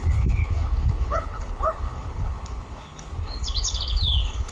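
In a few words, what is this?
songbird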